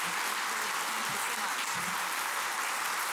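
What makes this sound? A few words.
audience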